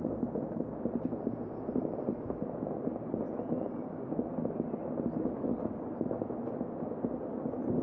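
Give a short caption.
Heavy rain falling, a steady, muffled rush heard from indoors through a closed window.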